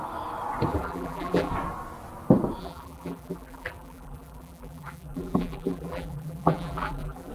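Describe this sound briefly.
Footsteps and shifting debris on the wrecked floor of an abandoned house: irregular knocks, cracks and creaks.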